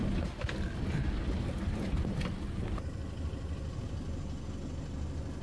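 Car driving slowly on a rough, potholed dirt road, heard from inside the cabin: a steady low rumble of engine and tyres, with a few sharp knocks in the first couple of seconds.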